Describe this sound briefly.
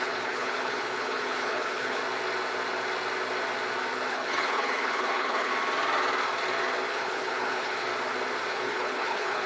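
Milling machine running, its cutter taking a skim cut across a cast-iron lathe casting: a steady motor and cutting hum.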